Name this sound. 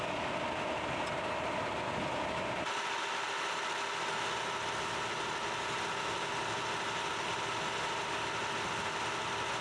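vehicle engine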